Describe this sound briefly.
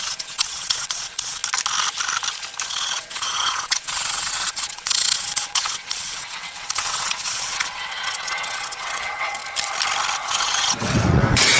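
A rag rubbing and scraping inside a 1959 Morris Minor's steel rear axle casing, with small clicks of metal.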